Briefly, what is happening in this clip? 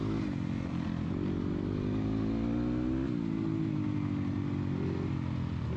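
Dirt bike engine being ridden hard on a dirt track, its pitch repeatedly rising and falling as the throttle is opened and closed through the gears.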